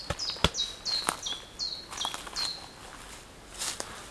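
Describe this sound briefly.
Footsteps and rustling in forest litter.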